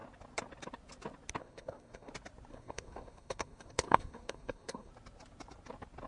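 Flush side cutters snipping the excess component leads on a freshly soldered circuit board: a run of sharp, irregular clicks, two or three a second, loudest about three and a half seconds in.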